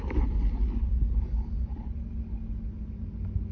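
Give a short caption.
Jeep engine idling, a steady low hum heard from inside the cabin.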